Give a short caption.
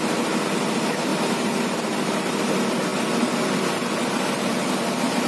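Diesel engine of an MSRTC bus running under way, heard from inside the cab over steady road noise.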